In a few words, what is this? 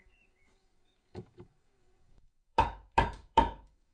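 hammer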